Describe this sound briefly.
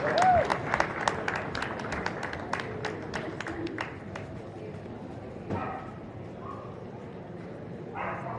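Dog-show audience applauding, with a few cheering whoops over the clapping.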